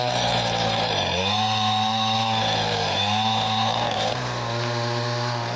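Chainsaw cutting through a log. The engine's pitch sags and recovers about three times as the chain bites into the wood, then holds steady through the second half.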